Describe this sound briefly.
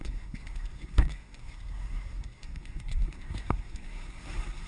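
Wind buffeting an action camera's microphone while riding down a groomed snow run, a steady low rumble with the scrape and hiss of sliding over packed snow.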